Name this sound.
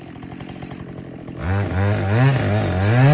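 chainsaw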